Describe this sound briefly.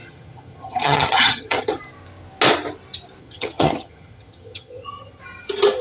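Hinged metal hand citrus squeezer clicking and knocking against a cup as citrus halves are pressed: a few sharp clacks, scattered and irregular.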